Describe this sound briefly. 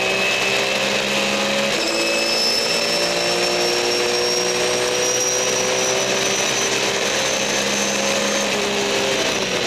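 Race car engine heard from inside the cabin while lapping a circuit.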